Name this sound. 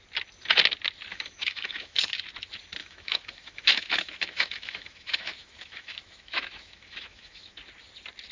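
footsteps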